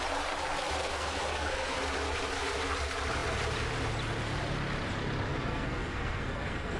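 Steady outdoor hiss, then from about three seconds in a car engine running with a low steady hum as a sedan drives slowly across a dirt yard.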